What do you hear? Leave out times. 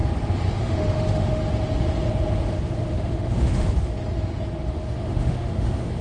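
Scania K310UA articulated bus heard from inside the cabin while under way: a steady low rumble with an engine and transmission whine that rises and falls with speed, stepping in pitch a few times.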